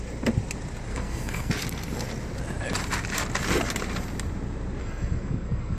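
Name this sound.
car interior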